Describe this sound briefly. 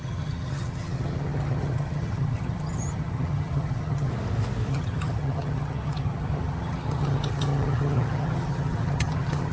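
Steady low road rumble inside a moving car's cabin, the engine and tyres running at traffic speed.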